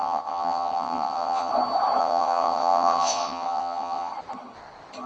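Transport ventilator running with a steady airy hum as it pushes air into a collapsed preserved pig lung. It comes in after about half a second of silence and fades near the end.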